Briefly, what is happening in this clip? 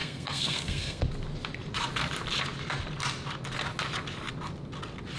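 Scissors cutting through a large paper sink template: irregular snips of the blades with the sheet rustling and crinkling as it is handled.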